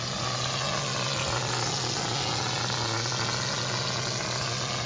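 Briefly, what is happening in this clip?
Monocouche mortar being sprayed onto a brick wall from the hose-fed spray gun of a Utiform Quattro mixing pump. A steady hiss of air and render, its tone slowly wavering, runs over the steady hum of the running machine.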